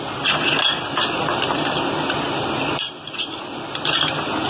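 Spoon stirring a thin cornflour and maida slurry in a glass bowl, with a few sharp clinks of the spoon against the glass. It is being mixed smooth so that no lumps remain.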